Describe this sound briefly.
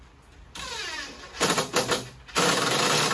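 DeWalt cordless drill driving deck screws into wooden floor-joist blocking, run in several trigger pulls.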